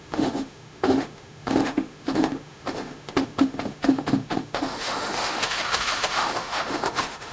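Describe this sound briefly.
Toilet brush scrubbing and swishing through a bowl of sudsy cleaner water: quick, repeated strokes of bristles against porcelain and water.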